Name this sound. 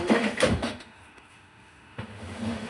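cooking pot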